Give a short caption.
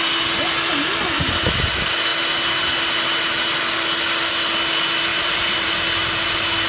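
Diamond core drill on a rig stand running steadily, its water-cooled core bit cutting into a concrete slab: a steady motor whine over a grinding hiss.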